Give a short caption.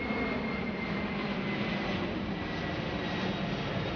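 Boeing 747-400 jumbo jet passing low overhead, its four turbofan engines giving a steady high whine that slowly falls in pitch over a rumble that grows louder.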